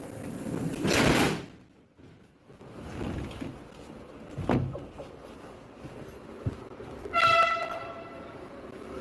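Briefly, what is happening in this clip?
Loco-hauled N-Wagen passenger train heard from inside a coach.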